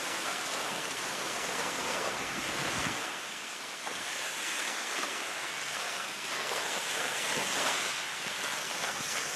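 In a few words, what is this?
waves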